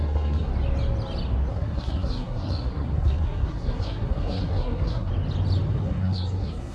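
Small birds chirping over and over, short high chirps, over a low steady rumble; the sound cuts off suddenly near the end.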